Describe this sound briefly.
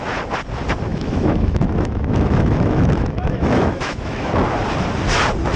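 Heavy wind rushing over the microphone of a skydiving instructor's handheld camera during a tandem parachute descent.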